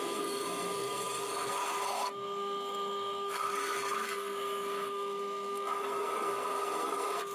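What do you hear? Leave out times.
Milling machine spindle running with a large twist drill cutting through steel box section: a steady hum, with the rough cutting sound coming in three stretches as the drill feeds in.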